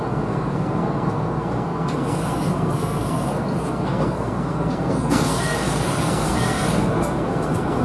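Kintetsu Series 21 electric train standing at a station platform, its onboard equipment giving a steady hum. About four and a half seconds in, a burst of compressed air hisses for a second and a half.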